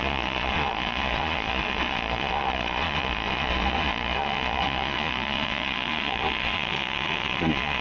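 Prusa i3 3D printer running mid-print: its cooling fans whir steadily while the stepper motors give short whines as the print head moves, with one brief louder sweep just before the end.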